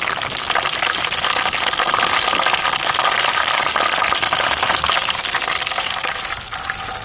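Coated chicken pieces deep-frying in a wok of hot oil: a steady, dense sizzle full of fine crackles from the bubbling oil, easing slightly near the end.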